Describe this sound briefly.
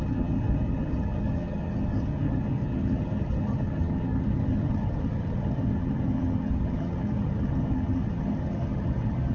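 Airbus A319 cabin noise in the climb after takeoff, heard at a window seat beside the wing: the CFM56-5B turbofan engines run at climb power as a steady, deep drone with a constant hum over it.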